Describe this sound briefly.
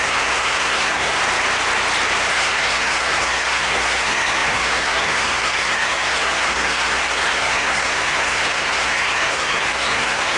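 Concert audience applauding: sustained, even clapping from a full hall, with no break.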